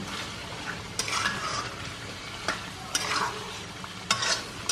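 Steel spatula stirring and scraping chicken pieces in thick masala around a steel kadai, with a scrape about every second over the steady sizzle of the curry frying in ghee.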